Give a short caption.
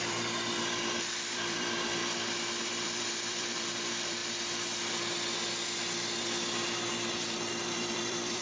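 Pressurised nitrogen hissing steadily out of a discharge hose as it is blown through an AC condenser coil to purge RX11 flush solvent after a compressor burnout; mostly vapor is coming out, so the coil is nearly flushed clear. A steady low hum runs underneath.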